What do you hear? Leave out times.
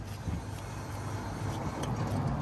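Heavy cleaver cutting and shaving the soft white husk of a young coconut: irregular crisp chops and scraping strokes over a steady low hum.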